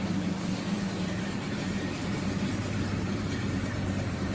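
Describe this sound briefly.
1972 Chevrolet Chevelle's LS5 454 big-block V8 idling steadily.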